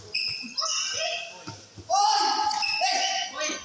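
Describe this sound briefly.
A basketball bouncing again and again on a concrete court during a game, with players' voices calling out over it.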